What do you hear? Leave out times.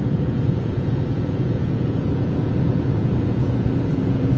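Cabin noise of a jet airliner in cruise, heard inside the cabin by the window: a steady roar of engine and airflow, with a low hum that swells and fades a few times.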